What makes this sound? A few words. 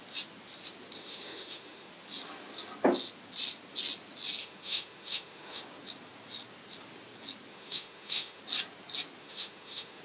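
safety razor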